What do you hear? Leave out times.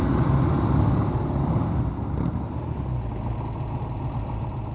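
Motorcycle engine heard from the saddle as the bike is ridden along a lane.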